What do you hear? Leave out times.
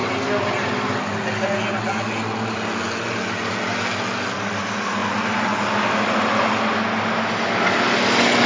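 Small short-track stock cars racing around an asphalt oval, their engines running hard and rising and falling in pitch as they lap.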